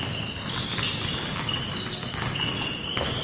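Several basketballs being dribbled hard and fast on a hardwood gym floor, a quick, uneven patter of bounces, with short high squeaks of sneakers on the wood scattered through it.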